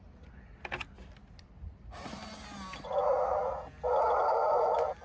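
WowWee Animal Tronics hippo toy running: a click about half a second in, then its motor and gears whir as it moves. From about two and a half seconds in it plays two loud hippo calls through its small speaker, each about a second long.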